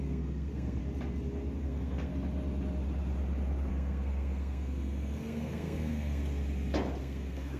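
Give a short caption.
Volvo crawler excavator working in rocky ground: its diesel engine runs steadily under load, easing off briefly a few times.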